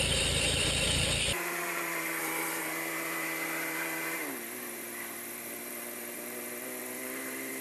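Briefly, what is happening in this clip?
Engine idling steadily with the hood open, kept running for a combustion-leak block test for a leaking head gasket or cracked block.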